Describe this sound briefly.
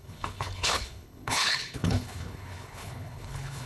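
Kitchen knife chopping raw chicken breast into chunks on a plastic cutting board.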